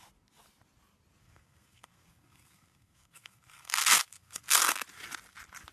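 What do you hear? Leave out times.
A leather tool sheath being handled.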